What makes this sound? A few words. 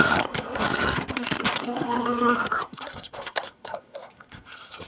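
sewing machine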